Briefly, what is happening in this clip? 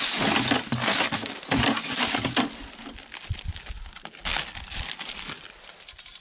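A plastic bag of dry dog-food bait crinkling and rustling as it is handled.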